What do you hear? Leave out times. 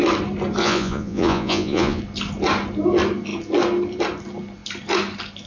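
Close-up chewing and mouth sounds of a person eating roasted pickled sour fish by hand.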